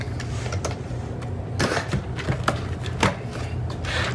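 Hard plastic clicks and knocks as a Shark Ion robot vacuum's drive wheel module is pressed and worked into its tight housing in the chassis: a few sharp clicks about two to three seconds in, then a brief scrape near the end.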